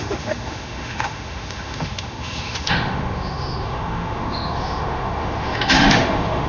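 A fish jumps clear of the water with a sudden loud splash about five and a half seconds in, over a steady low hum on the boat, and is followed near the end by a second burst and a shout.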